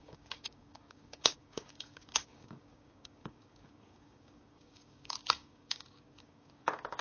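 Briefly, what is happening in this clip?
Side cutters biting into and snapping the plastic and rubber shell of a Lytro camera as the case is broken open: scattered sharp cracks and crunches.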